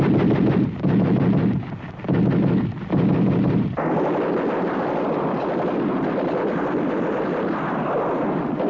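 Artillery shell explosions: four heavy blasts in quick succession over the first four seconds, each dying away, then a steady, dense rumble of continuing fire.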